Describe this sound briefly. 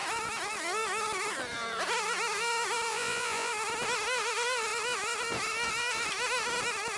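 String trimmer running at high speed while trimming grass along paver edges, its pitch wavering up and down as the throttle and load change.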